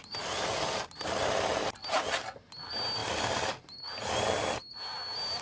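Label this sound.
power drill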